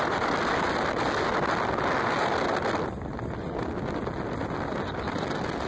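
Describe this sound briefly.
Outboard motorboat running at speed: a steady rush of wind on the microphone mixed with water rushing past the hull and wake.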